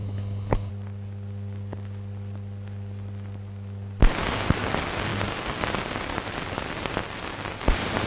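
Transfer noise of a film with no soundtrack: a steady electrical hum with a single click, then a loud pop about four seconds in, after which the hum gives way to an even hiss with faint crackles. Another pop comes near the end.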